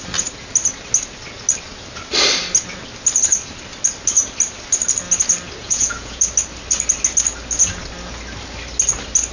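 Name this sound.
mouse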